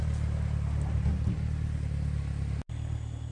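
Outboard jet motor on a jon boat running steadily at idle, a low, even drone. The sound drops out for an instant a little past two and a half seconds in and picks up again.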